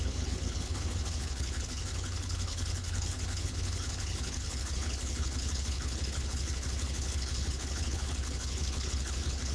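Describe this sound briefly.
1986 Chevrolet G30 motorhome engine idling steadily just after a cold start, a low, even rumble.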